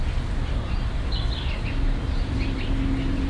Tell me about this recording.
Chirp, Traffic Sound, In the university